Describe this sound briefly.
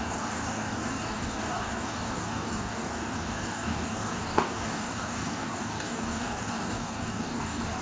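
Steady rushing roar of a large fire burning through pole-framed structures, with a few sharp pops.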